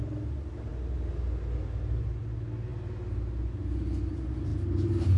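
A steady low rumble with a faint hum.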